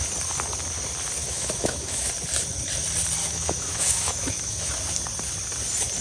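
Footsteps and rustling through grass and leaves, with scattered small snaps, over a steady high chirring of night insects.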